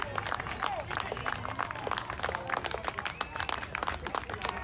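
Spectators clapping close by, sharp uneven claps several times a second, with crowd voices calling out behind them.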